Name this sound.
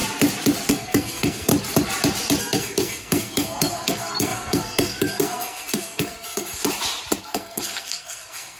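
rubber mallet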